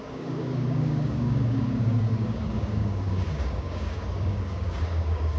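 A motor vehicle engine running, a low hum that comes in at the start and falls in pitch over the first three seconds, then holds steady.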